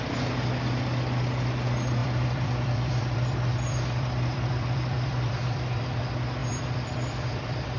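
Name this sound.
garbage truck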